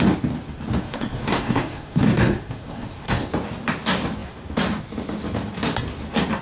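Fingers scratching and picking at the tape and flap of a cardboard box, giving short scratchy clicks and rustles about once a second.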